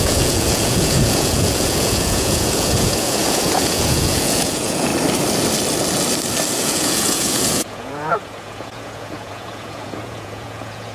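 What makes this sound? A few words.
frying meat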